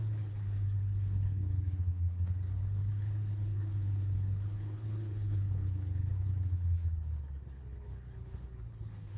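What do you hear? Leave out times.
Off-road 4x4's engine running low and steady, heard from inside the cab.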